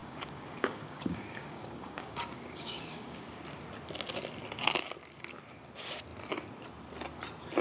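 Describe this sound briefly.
Close-up biting, crunching and chewing of crispy deep-fried pork knuckle, the fried skin crackling in irregular crunches.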